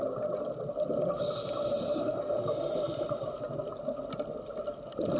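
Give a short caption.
Scuba diver breathing through a regulator underwater.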